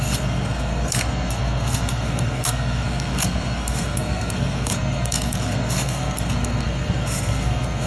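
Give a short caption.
Slime being kneaded, stretched and pressed by hand, giving many small irregular clicks and pops. A steady low hum runs underneath.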